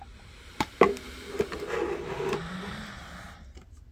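Clear red plastic case of a Lee bullet sizing kit being handled: a few clicks and a sharp knock about a second in, then rubbing and rattling that fades away.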